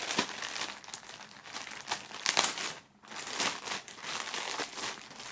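Clear plastic bags wrapping a beanie and a towel crinkling as they are handled and moved about. The rustling comes in irregular bursts, with a brief lull about three seconds in.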